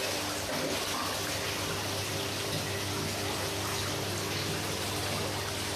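Saltwater aquarium's pump and filter running: a steady electrical hum under a constant water trickle. A brief splash about half a second in, as a fish is tipped from its bag into the tank.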